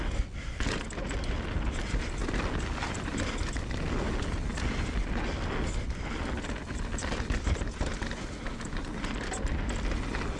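Mountain bike riding down a dirt trail, heard from an action camera: wind buffeting the microphone as a steady low rumble, with tyre noise and frequent knocks and rattles from the bike over bumps.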